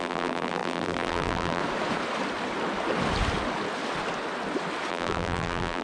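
Shallow, stony river running over rocks: a steady rush of water.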